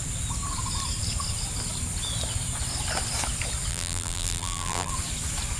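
Wind rumbling on the microphone, with birds chirping a few short phrases over it and a steady high-pitched drone.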